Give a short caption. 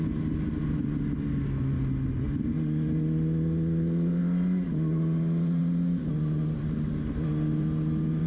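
Inline-four sport motorcycle engine heard from the rider's position while riding, under a steady rush of wind.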